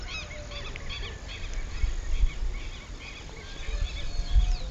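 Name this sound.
birds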